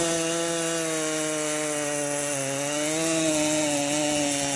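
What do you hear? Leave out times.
Husqvarna 394XP two-stroke chainsaw running under load, cutting through a log butt.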